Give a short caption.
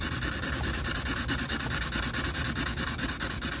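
Red fine-point Sharpie permanent marker scratching on paper in quick back-and-forth coloring strokes.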